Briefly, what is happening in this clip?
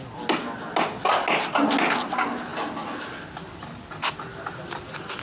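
Hammering from building work.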